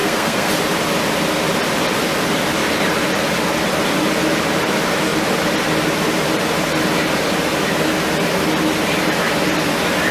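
Steady background noise: an even hiss with a low hum beneath it and no distinct events.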